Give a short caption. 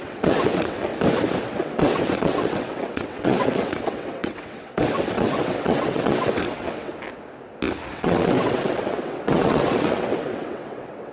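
Zena Kracherblitz firework cake firing shot after shot, each burst breaking into crackling.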